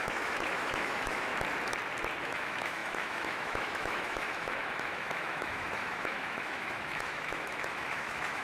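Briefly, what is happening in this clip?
A large audience applauding without a break.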